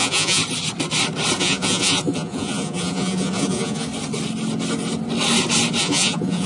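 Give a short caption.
Sanding sponge rubbed by hand across a plywood panel in quick back-and-forth strokes, coming in spells of faster scrubbing.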